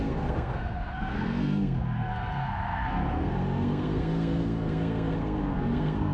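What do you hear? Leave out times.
LS3 6.2-litre V8 in a Nissan 240SX revving up and down repeatedly as the car drifts, with tyres squealing and skidding under it.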